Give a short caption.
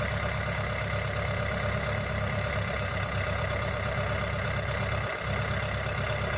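Case 1845C skid steer's four-cylinder diesel engine running at a steady speed while the loader arms raise and lower the bucket.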